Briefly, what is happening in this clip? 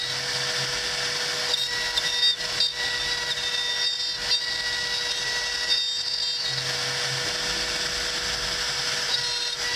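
CNC router spindle running with a steady high whine while its bit cuts into hardwood, the cutting noise swelling and easing as the tool moves along its path.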